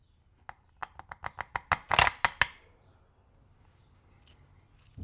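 A quick run of sharp clicks, about a dozen in two seconds and loudest near the middle, as the key and plug of an Abus Bravus 4000 lock are worked between the fingers. Two faint ticks follow near the end.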